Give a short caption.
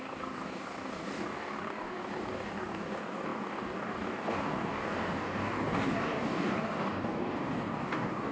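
VW Passat B6 1.9 TDI running, its diesel engine and tyre noise steady with a few sharp clicks.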